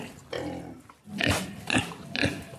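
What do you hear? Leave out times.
A run of animal calls.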